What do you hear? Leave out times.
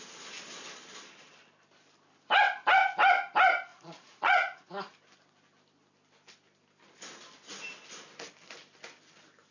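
Adult cockapoo barking.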